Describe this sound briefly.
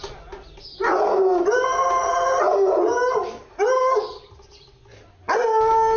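American Foxhound baying.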